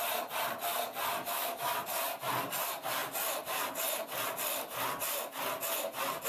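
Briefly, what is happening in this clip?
Hand rip saw resawing a pine board held upright in a vise, cutting down through the board's thickness.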